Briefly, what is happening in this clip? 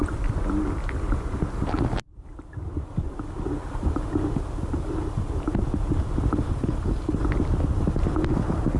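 Muffled, rumbling rush of river water heard through an underwater camera housing, with scattered small clicks and knocks.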